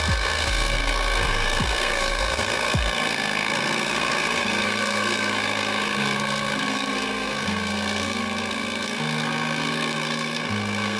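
Pulsed MIG welding arc on aluminium with 1.0 mm AlMg5 filler wire, from a MAGNUM MIG 199 Alu-Puls Synergia in its aluminium pulse-synergic program: a steady hissing buzz held evenly as the bead is laid.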